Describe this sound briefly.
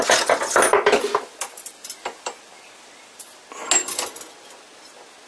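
Light metallic clicks and clinks from handling at the lathe's two center points.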